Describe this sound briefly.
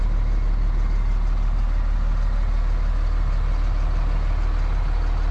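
1995 GMC Topkick medium-duty truck's engine idling steadily with a constant low hum.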